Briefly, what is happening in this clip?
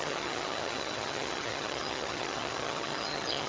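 Steady rush of a flowing trout stream over stones.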